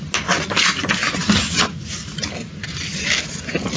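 A page of a picture book being turned and the book handled: paper rustling and crinkling with a few sharp clicks, loudest about a second in.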